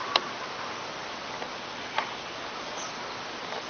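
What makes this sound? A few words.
insects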